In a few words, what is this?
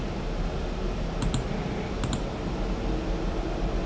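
computer mouse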